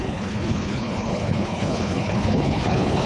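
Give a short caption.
Riding mower engine running steadily close by.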